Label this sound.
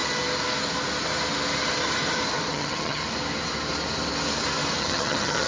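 sawmill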